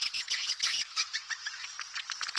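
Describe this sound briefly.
Swiftlet calling sound: dense, rapid chirping and clicking twitter of edible-nest swiftlets, the kind of call played to lure swiftlets into a swiftlet house.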